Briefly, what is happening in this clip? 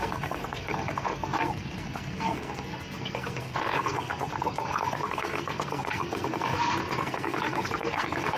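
Water draining quickly out of an electric water heater's tank: a steady pouring rush. Air let in through a loosened fitting makes it flow fast. A few light clicks and knocks come through it.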